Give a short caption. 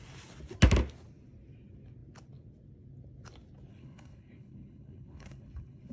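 A loaf of cold process soap being handled on a wooden cutting block.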